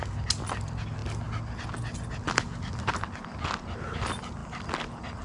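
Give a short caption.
A cocker spaniel panting hard in the heat, with scattered light clicks throughout.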